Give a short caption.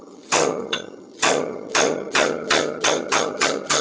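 C41 air forging hammer striking a workpiece on its lower die: two single blows.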